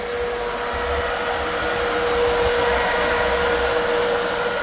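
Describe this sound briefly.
Refrigeration evaporator fan blowing steadily with a humming tone inside the van's open insulated cargo box.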